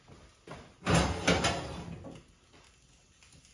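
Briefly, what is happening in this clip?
Oven door and metal oven shelf being handled.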